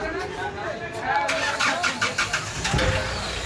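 A car engine being started: the starter cranks in a rapid run of strokes, then a low thump about two and a half seconds in as the engine catches and settles into a low steady running, with voices over it at the start.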